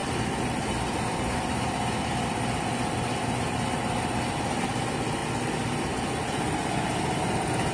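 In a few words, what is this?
machinery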